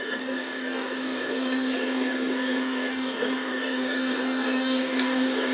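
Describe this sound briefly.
Safari game-drive vehicle's engine running with a steady hum.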